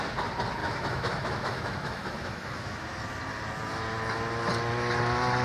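Steam locomotive running along the track, with rail noise and steam hiss. About two and a half seconds in, a low held whistle joins, rising slightly in pitch until the end.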